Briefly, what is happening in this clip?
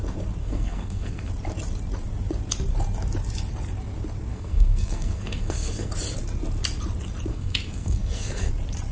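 A person chewing rice and beef curry, with frequent short sharp mouth clicks throughout.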